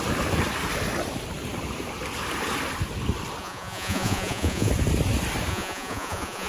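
Small choppy waves washing onto a sandy lake shore in repeated surges, with gusty wind rumbling on the microphone.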